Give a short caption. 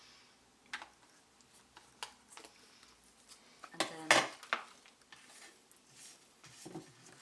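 Knocks and clatter of papercrafting tools being put down and moved about on a plastic cutting mat and paper trimmer: a dozen or so separate hard taps.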